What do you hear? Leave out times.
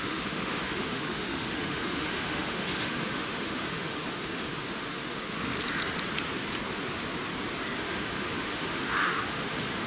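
Small songbirds calling around a woodland feeder: scattered short, very high-pitched chirps and calls, with a few lower calls, over a steady low background rumble.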